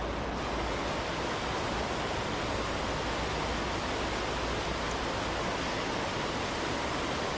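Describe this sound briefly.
River water pouring over a low dam.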